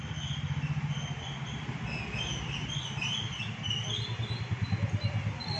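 A vehicle engine idling, a steady low rumble that pulses evenly, with faint high chirps flickering over it.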